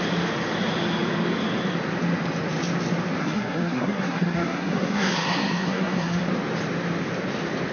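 Steady hum and rumble inside a Toronto subway car during a station stop, with a short clatter about five and a half seconds in.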